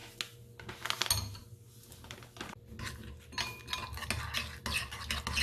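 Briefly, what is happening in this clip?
Metal spoon clinking and scraping against a small bowl while stirring a thick chili seasoning. Two taps come first.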